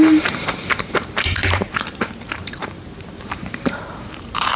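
Close-miked eating: a short hummed "mm" at the start, then small wet chewing clicks, and a louder crunchy bite a little before the end as another piece of dessert goes into the mouth.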